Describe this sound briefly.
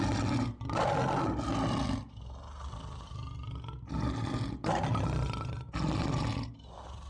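Male lion roaring.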